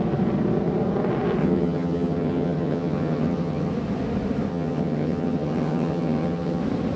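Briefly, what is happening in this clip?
F-16 fighter jet engine noise as the jet flies past and climbs away.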